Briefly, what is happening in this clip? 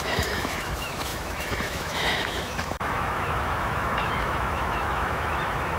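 Wild birds calling: faint chirping throughout.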